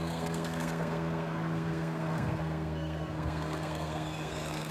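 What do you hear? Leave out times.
Motor of a radio-controlled model running with a steady hum that holds one unchanging pitch.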